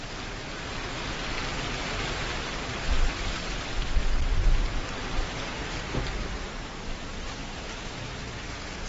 tree with dry leaves, Daisen-in garden, Kyoto - november winds, tree